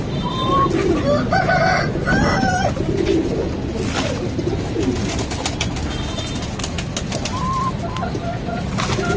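Pigeons cooing, with chickens calling now and then, over soft scraping and a few clicks as potting soil is scooped into thin plastic cups.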